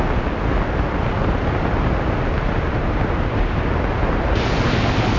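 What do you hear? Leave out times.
Airstream rushing over the microphone of a camera riding on an RC plane in flight, a steady loud rush.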